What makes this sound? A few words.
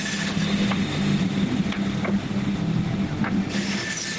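bandsaw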